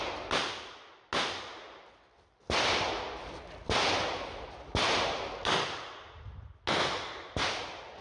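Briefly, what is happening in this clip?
About twenty revolver shots from a Smith & Wesson 929 firing 9 mm, each a sharp crack with a short echo. They come in quick strings broken by brief pauses.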